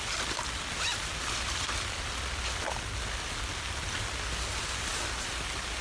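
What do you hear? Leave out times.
Steady rain falling on a tent, heard from inside as an even hiss.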